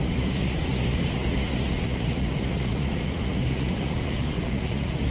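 Steady chorus of cicadas, a constant high buzz, over a louder low steady rumble.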